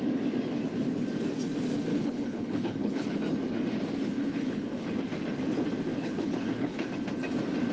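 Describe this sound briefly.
BNSF intermodal freight train's cars rolling steadily past: a continuous rumble of steel wheels on rail with clickety-clack over the rail joints and a faint, steady high-pitched ring.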